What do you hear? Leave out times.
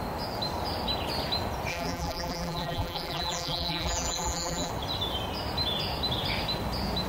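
Woodland birdsong: several small birds singing at once, with quick runs of high, evenly repeated notes.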